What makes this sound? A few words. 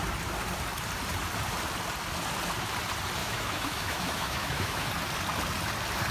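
stream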